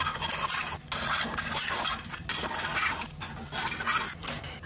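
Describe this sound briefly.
A small hand file rasping across the edge and inner surface of a silver-and-copper mokume gane napkin ring.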